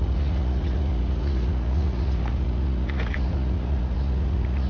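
Steady low electrical hum under the recording, with a few faint computer keyboard clicks about three seconds in as typing begins.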